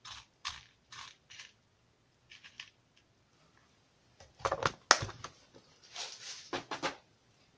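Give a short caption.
Handling sounds from a hard clear plastic compartment box of rhinestones: small clicks and short scratchy rustles as it is rummaged.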